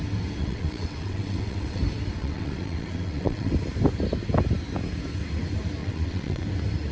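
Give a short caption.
Freight train climbing the grade with diesel locomotives: a steady low rumble.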